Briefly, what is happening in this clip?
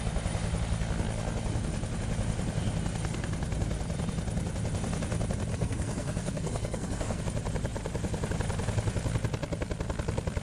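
Police helicopter hovering low with a water bucket slung underneath: a steady, loud rotor beat with a thin high whine over it.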